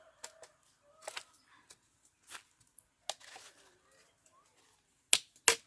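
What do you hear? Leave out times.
A wooden crossbar knocking and scraping against bamboo posts as it is worked into holes in them: a scatter of sharp knocks.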